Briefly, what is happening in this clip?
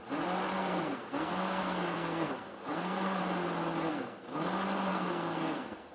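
Blender motor pulsed on and off while blending a thick beet-green pesto: three quick pulses.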